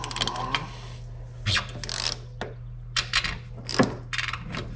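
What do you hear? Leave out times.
Stubby 3/8-inch ratchet clicking in short, irregular bursts as it works an oil filter claw wrench to loosen an oil filter.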